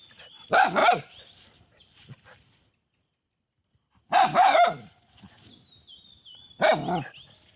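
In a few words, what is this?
dog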